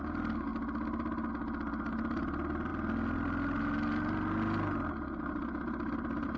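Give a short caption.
Motorcycle engine running under way, heard from a handlebar-mounted camera.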